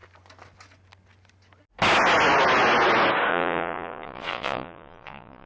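Ballistic recovery parachute rocket firing out of a light aircraft fuselage: a sudden, very loud rocket blast about two seconds in, holding at full force for over a second, then fading away over the next two seconds.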